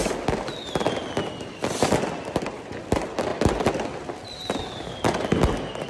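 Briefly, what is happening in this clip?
Consumer fireworks and firecrackers going off one after another: a continuous run of bangs and crackling.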